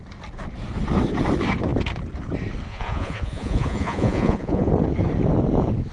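Wind buffeting the microphone, a rough rushing noise that swells and eases in gusts.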